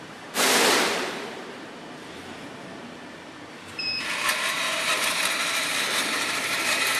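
Envelope dispensing machine running its motor-driven feed rollers for about three and a half seconds, a steady mechanical whirr with a few held tones, then stopping sharply as the envelope is pushed out of the slot. About half a second in there is a single sudden loud burst of noise that fades over about a second.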